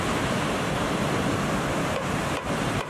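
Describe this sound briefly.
Steady wash of ocean surf and wind noise.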